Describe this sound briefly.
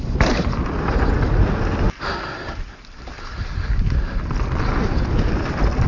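Mountain bike descending a dirt and gravel trail, heard from a camera on the bike or rider: tyres rolling and crunching over loose ground, the bike rattling and knocking over bumps, and wind rushing over the microphone.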